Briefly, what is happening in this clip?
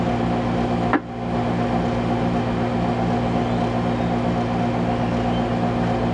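Steady hum and buzz from a ham radio transceiver's speaker in a gap between transmissions on a 2-metre repeater.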